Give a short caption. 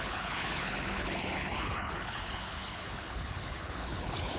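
Isuzu Citiport CNG city bus passing close by on a wet road.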